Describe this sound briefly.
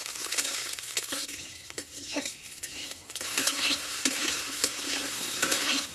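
Diced potatoes sizzling in hot oil in an iron wok, with a metal spatula scraping and clinking against the pan as they are stirred.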